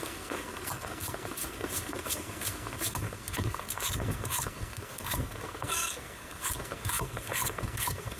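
Knife chopping lemongrass on a wooden cutting board: sharp chops at an irregular pace, a few a second.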